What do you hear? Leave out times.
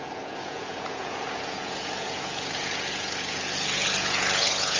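Dyke Delta homebuilt delta-wing airplane's piston engine and propeller running, heard close up as it taxis.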